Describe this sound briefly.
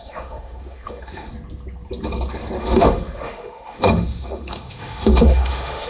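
African elephants drinking at a waterhole: water gushing and splashing as trunks draw it up and pour it into their mouths.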